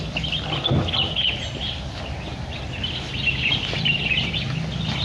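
Small birds chirping and twittering in the trees, many short overlapping calls, over a faint steady background hum. A brief low knock about a second in.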